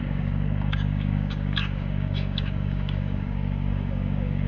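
Jeep engine running steadily at low speed on a rough dirt track, a low even hum, with a few light clicks and rattles between about one and three seconds in.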